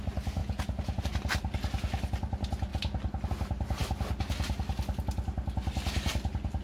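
Small engine running steadily at idle, a fast even putter of about ten beats a second, with a few faint clicks over it.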